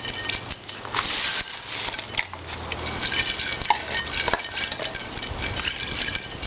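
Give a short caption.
Ice cubes clinking and water splashing in a plastic bowl as a raccoon paws and dabbles among them.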